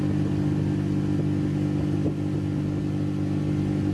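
Boat motor running steadily at idle speed.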